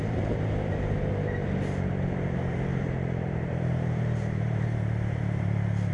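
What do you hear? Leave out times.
Motorcycle engine running on the move, with wind rushing over the microphone.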